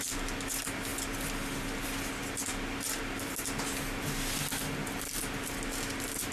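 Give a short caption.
Trading-card packs being handled: the foil wrapper crinkling and cards sliding and tapping against each other, heard as scattered short crisp crackles and clicks over a steady low hum.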